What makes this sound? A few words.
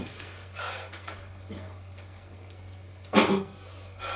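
breathing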